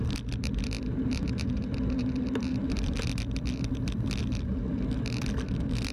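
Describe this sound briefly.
Mountain bike rolling fast over a rough dirt road, heard from a camera mounted on the handlebars: a steady rumble of wind on the microphone, with constant clicks and rattles from the tyres and bike over the bumpy surface.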